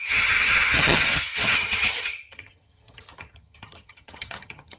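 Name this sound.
drill press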